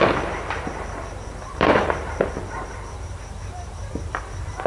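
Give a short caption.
Fireworks and firecrackers going off at varying distances: an irregular, near-continuous string of bangs and cracks, each trailing an echo.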